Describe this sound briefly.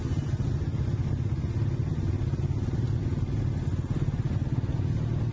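Steady low engine rumble with road noise, heard from a vehicle moving along close behind a slow-moving heavy-haul truck and trailer.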